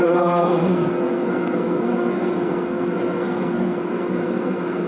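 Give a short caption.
Steady hum of a running kitchen appliance, holding one constant tone.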